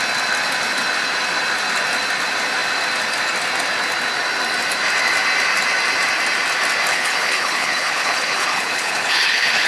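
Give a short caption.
HO scale model freight cars rolling along the track: a steady rolling rattle with fine rapid clicking and a steady high tone.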